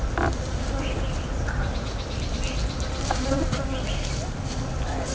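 A flying insect buzzing.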